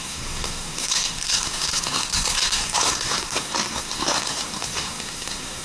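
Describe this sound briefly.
A 2020-21 NBA Mixer trading-card pack being torn open, its wrapper crinkling in a quick run of sharp crackles.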